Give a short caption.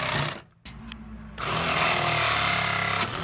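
Reciprocating saw running and cutting through a window's nail fin behind wood siding, in three runs with two short stops between them.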